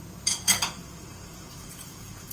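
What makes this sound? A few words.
chopsticks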